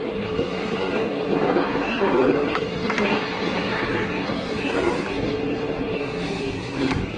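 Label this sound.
motor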